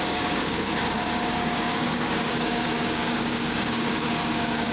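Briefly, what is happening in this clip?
Pressure washer rig's engine running steadily, with the hiss of high-pressure water spraying concrete.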